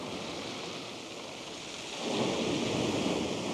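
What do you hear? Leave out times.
Surf breaking on a beach.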